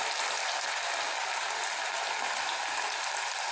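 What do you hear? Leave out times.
Grated-potato pakoras deep-frying in hot oil: a steady sizzle with small scattered crackles.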